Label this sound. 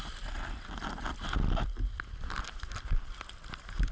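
water splash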